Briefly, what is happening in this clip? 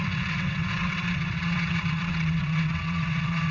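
IAME Leopard 125cc two-stroke kart engine running hard at racing speed, heard onboard.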